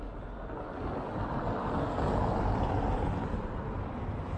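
A motor vehicle passing in street traffic, its rumble swelling about one and a half seconds in and easing off, with a short sharp click near the end.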